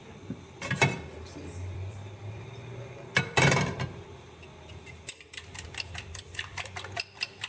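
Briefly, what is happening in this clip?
Eggs being beaten with a utensil in a glass bowl.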